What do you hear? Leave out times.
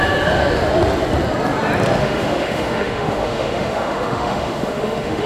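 Gymnasium sound of a volleyball rally: players and spectators calling out, with the thuds of the ball being played and footfalls on the court, echoing in the hall.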